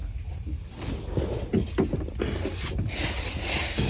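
Boat at sea: a steady low rumble with irregular knocks of water slapping against the hull, and a rushing hiss of water or wind that swells about three seconds in.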